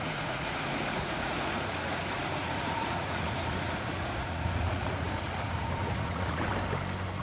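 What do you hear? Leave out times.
The 50 HP Honda four-stroke outboard of a small aluminium tugboat running steadily at low speed as the boat passes close by, a low hum under the wash of water from its wake.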